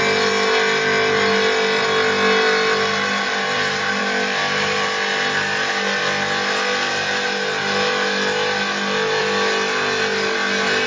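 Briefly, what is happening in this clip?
Einhell TC-TC 618 wet tile saw running steadily, its blade cutting a 45-degree bevel along the edge of a tile: an even whine with a gritty grinding noise that holds steady throughout.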